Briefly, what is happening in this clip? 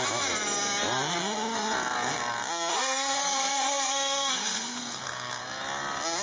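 OBR 50.8cc twin-cylinder two-stroke engine of an HPI Baja 5T RC truck being driven hard, revving up and down over and over, its pitch rising and falling with each burst of throttle.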